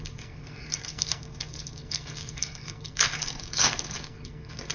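Wrapper of a 2014-15 Panini Hoops basketball card pack being torn open and crinkled in the hands: a run of crackly rustles, loudest about three and four seconds in.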